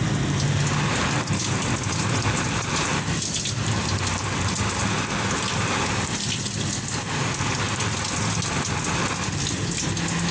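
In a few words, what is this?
water splashing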